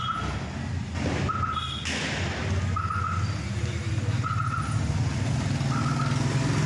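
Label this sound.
beep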